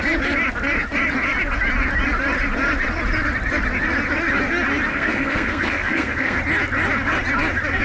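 A flock of domestic ducks and geese calling: many birds at once, their calls overlapping in a continuous chatter.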